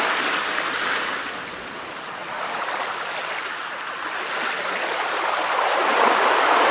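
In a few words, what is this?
ocean waves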